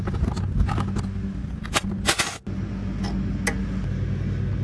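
Metal clicks and clinks of a ratchet with a 13 mm deep-well socket being worked onto the caliper bolts of a rear brake caliper. Scattered light clicks, then a few sharper clinks about two to two and a half seconds in, over a steady low hum.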